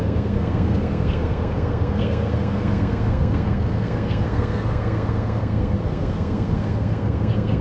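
Steady low drone of boat and ship engines across harbour water, with wind rumbling on the microphone and a few faint high chirps.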